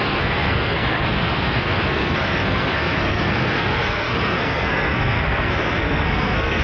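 Glacier-fed mountain waterfall and its meltwater stream, a steady rush of falling and tumbling water.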